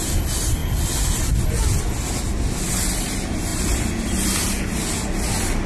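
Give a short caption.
Paint roller on a long pole rolling wet floor paint over the floor.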